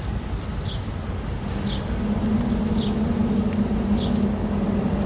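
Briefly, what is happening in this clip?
Diesel freight locomotive approaching from a distance.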